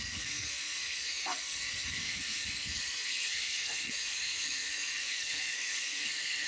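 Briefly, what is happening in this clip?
Steady high hiss throughout.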